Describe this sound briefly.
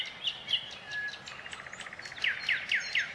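Songbirds chirping and singing: rapid trills and short whistled phrases that follow one another without a break.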